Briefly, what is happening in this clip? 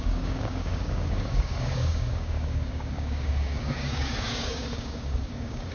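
Motorcycle riding on a gravel road, heard from the rider's own bike: a steady low rumble of engine and wind on the microphone, with oncoming motorcycles passing close by in four swells.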